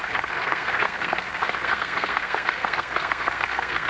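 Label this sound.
crowd applause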